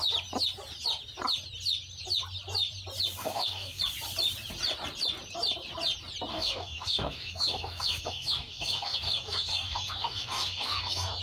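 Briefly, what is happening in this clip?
Newly hatched chicks peeping.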